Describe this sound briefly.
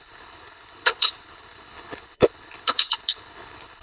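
Computer mouse clicking in short groups: a pair.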